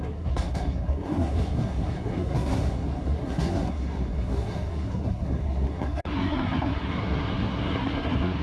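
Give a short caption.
Osaka Metro 20 series electric train running, heard from inside the car: a steady rumble of wheels on rails with a few rail-joint clicks, growing louder as it gets under way.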